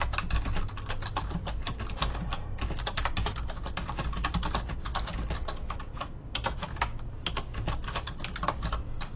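IBM KB-9823 rubber-dome keyboard being typed on at a steady pace, a quick run of soft key clicks with a few louder strokes among them.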